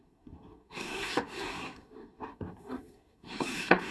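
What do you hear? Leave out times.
Hacksaw cutting through a block of cured epoxy resin in several runs of quick back-and-forth strokes, with short pauses between.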